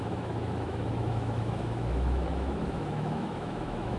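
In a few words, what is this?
rumble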